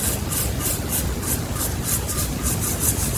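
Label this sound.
paintbrush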